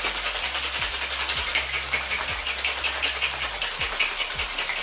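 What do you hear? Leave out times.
Metal cocktail shaker shaken hard, ice rattling and clattering inside it in a fast, steady rhythm.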